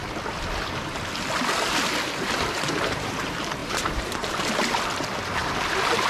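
Sea waves washing against a rocky shore: a steady surf wash, with two sharp clicks a little after three and a half seconds in.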